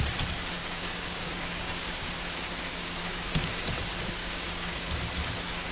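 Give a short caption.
Computer keyboard keys being typed in short bursts.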